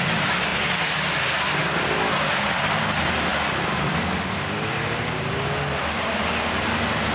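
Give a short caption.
Several front-wheel-drive skid cars racing: engines running and revving under a steady hiss of steel skid plates scraping along the asphalt.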